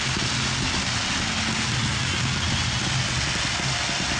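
Ground firework fountains spraying sparks: a steady hiss full of dense crackling, over a low steady hum.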